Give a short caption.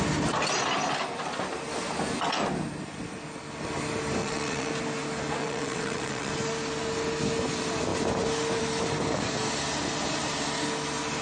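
Komatsu hydraulic excavator's diesel engine running steadily under load, with a constant engine tone, while it digs and loads soil into a dump truck. A few sharp knocks and bangs stand out above it, as the bucket works and soil lands in the truck's steel body.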